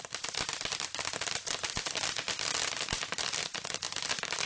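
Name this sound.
fireworks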